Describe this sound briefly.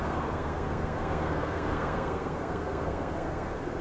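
Steady engine and road noise of a moving vehicle, heard from inside it as it drives.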